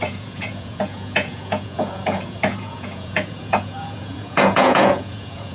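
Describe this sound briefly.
Kitchen clatter: scattered knocks and clinks of pots, containers and utensils being handled.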